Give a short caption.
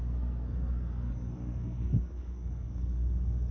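Steady low hum of an idling truck engine.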